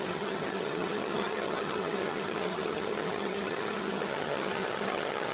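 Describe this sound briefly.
MLNJ20/15 combined rice mill running steadily while paddy is fed and milled: a constant mechanical hum under a dense rushing noise.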